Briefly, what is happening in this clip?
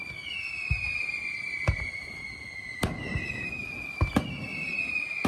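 Fireworks display.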